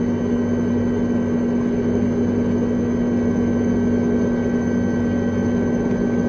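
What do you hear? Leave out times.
A steady low mechanical drone holding one constant pitch, with a few fainter steady higher tones over a noisy hum.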